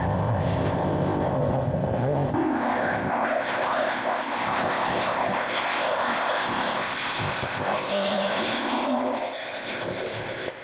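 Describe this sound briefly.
Rally car engines at full throttle on a loose gravel stage, revving hard with the pitch climbing and dropping again and again through the gear changes.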